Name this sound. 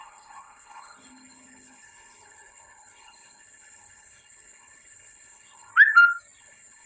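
bird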